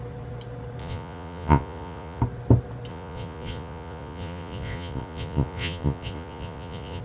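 Small knife cutting and prying at a channel catfish's skin on a wooden board: scattered small clicks and taps, with two louder knocks about a second apart near two seconds in. A steady low hum runs underneath.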